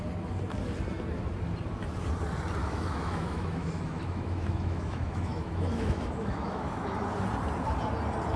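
City street traffic: a steady low rumble of passing cars, swelling a little from about two seconds in.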